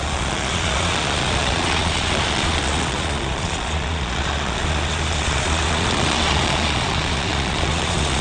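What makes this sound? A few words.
sea waves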